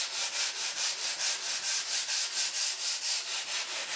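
Long aluminium sanding block with 100-grit sandpaper being stroked back and forth along the balsa leading edge of a model jet's tail stab. It is a rapid, even rasping, about four strokes a second, as the edge is block-sanded straight to take out a small lip.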